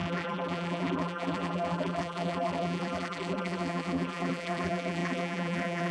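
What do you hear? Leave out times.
Eurocopter EC145 (MBB/Kawasaki BK 117 C-2) twin-turbine helicopter hovering just above the runway: the steady whine of its turbines over the pulsing of the rotor blades.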